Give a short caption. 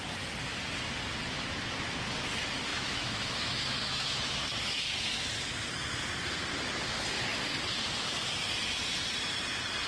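Steady hiss of traffic on a wet street.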